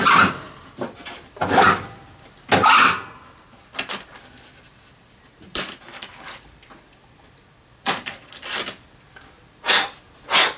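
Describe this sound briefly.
Steel valve springs and small metal parts clinking and clattering as they are picked up and set down on a workbench: about a dozen short, separate clinks.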